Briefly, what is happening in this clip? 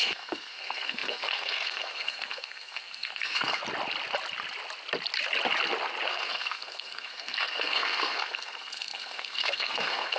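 Canoe paddle strokes in river water.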